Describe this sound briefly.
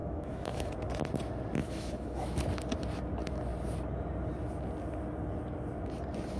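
Steady drone of a moving road vehicle.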